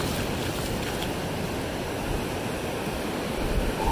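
Sea surf rushing steadily onto the beach, growing louder near the end.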